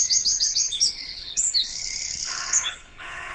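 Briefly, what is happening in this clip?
Woodland songbirds singing: a continuous chorus of high, fast trills and chirps from several birds.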